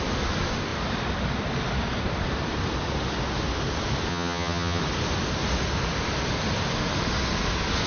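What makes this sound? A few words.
ocean surf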